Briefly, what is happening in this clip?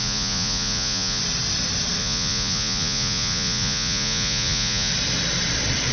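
Datron M8Cube CNC mill hissing steadily during its tool change and tool measuring.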